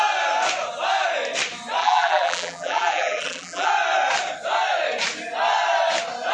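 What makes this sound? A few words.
chest-beating crowd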